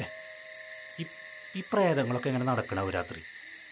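Night ambience of insects chirping in a rapid, even pulse, with a loud hooting call from an owl about two seconds in that falls in pitch and lasts over a second.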